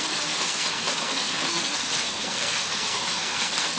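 A fountain jet splashing steadily down into a pond, an unbroken rushing hiss.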